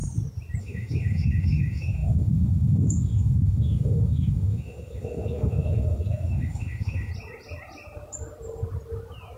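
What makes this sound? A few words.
wind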